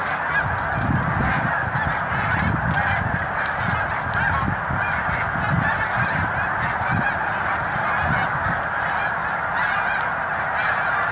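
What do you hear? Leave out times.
A large flock of geese in flight, many birds honking at once in a continuous, dense chorus.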